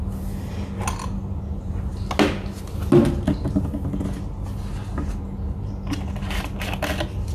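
Hands handling a plastic fertilizer jug and a small glass cup: light clicks and rustles, with two sharp knocks about two and two and a half seconds in, the second ringing briefly. A low steady hum lies underneath.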